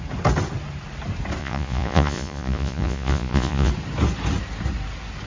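Wooden café chairs and a wooden cabinet knocking and clattering as they are carried and handled, a run of irregular knocks over a steady low rumble.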